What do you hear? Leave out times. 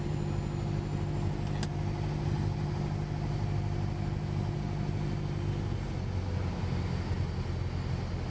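Light aircraft's piston engine and propeller running steadily, heard inside the cockpit.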